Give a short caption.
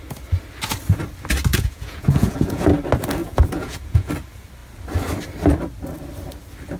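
Cardboard boxes and foam packaging being handled: irregular taps, knocks and soft rustling and scraping.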